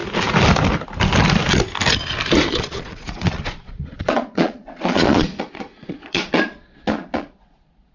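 Plastic packaging bag rustling and crinkling as a new plastic toilet siphon is pulled out of it, followed by a run of separate sharp plastic clicks and knocks as the siphon is handled.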